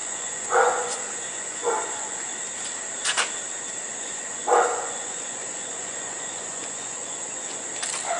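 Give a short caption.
Crickets chirping steadily in a high, even trill at night, with a handful of short, soft rustles scattered through.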